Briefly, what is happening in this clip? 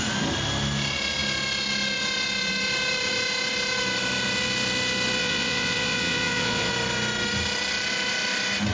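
Corded electric drill boring into a thick wooden box.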